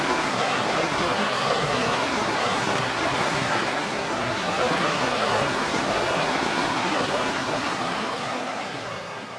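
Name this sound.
noise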